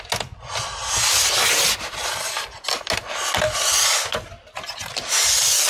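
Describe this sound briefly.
Bottom cover of a Dell Inspiron P30E laptop being pried off by hand: scattered sharp clicks as the cover's clips let go, with three longer stretches of scraping as fingers work along the seam.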